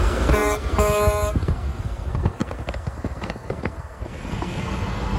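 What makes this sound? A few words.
air horn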